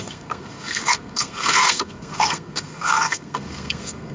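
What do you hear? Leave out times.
Small hand trowel scraping and smoothing wet cement mortar over a miniature brick wall.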